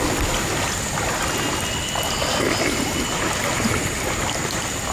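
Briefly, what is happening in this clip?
Shallow stream water running and trickling over rocks and logs, with a steady high-pitched tone running through it and a few small clicks.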